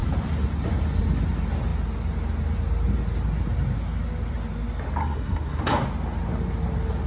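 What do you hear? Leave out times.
Diesel engine of heavy construction equipment running steadily with a low rumble, with a few sharp clanks and knocks.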